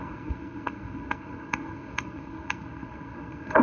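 Scattered light clicks of plastic doll toys being handled, with a louder knock near the end.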